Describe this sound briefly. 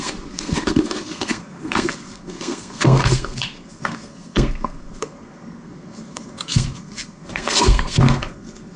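Handling noises of a leather boot and a plastic bottle of leather conditioner on brown paper: scattered light clicks, knocks and paper crinkling.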